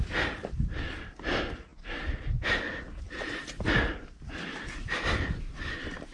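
A climber's heavy, rapid breathing from exertion, with about two breath sounds a second in a steady in-and-out rhythm.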